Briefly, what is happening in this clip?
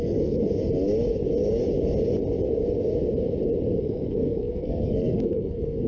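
2018 Beta XTrainer two-stroke dirt bike engine running under way, its pitch rising and falling again and again as the throttle is worked, over a constant low rushing noise at the helmet-mounted microphone.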